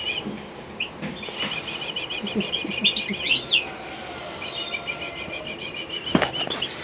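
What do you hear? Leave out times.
A brood of songbird nestlings, a few days old, giving begging calls to be fed.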